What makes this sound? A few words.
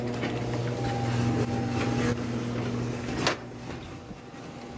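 garage door opener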